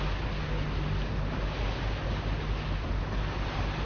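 Steady low engine rumble of a boat under way on the river, with water rushing and wind buffeting the microphone.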